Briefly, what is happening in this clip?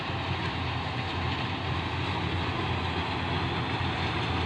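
Rice combine harvester running as it harvests, its engine and threshing machinery making a steady, dense mechanical din.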